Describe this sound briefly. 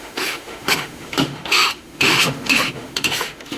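Metal spatula scraping and stirring half-cooked glutinous rice (nasi aron) around a wok, in a run of irregular scrapes against the pan, over a steady low hum.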